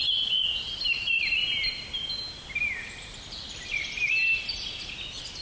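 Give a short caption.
Birdsong.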